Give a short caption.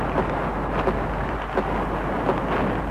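Downhill skis running fast over hard, bumpy snow, with wind rushing past: a steady scraping noise broken by frequent irregular sharp knocks as the skis chatter over the bumps.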